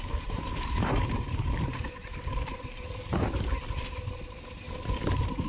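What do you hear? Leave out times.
Mountain bike descending a rough dirt trail at speed: tyres running over dirt and leaf litter, with wind rumbling on the microphone.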